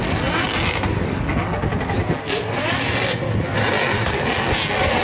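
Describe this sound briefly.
Car engines revving, their pitch rising and falling over a dense, steady wash of noise.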